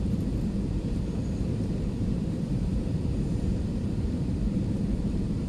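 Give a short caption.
Airbus A320-216 cabin noise during the descent to landing: the steady drone of its CFM56 engines and the rush of air over the fuselage, with a constant low hum underneath.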